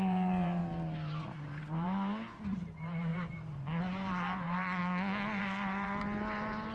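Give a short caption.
Rally car engine running hard at high revs.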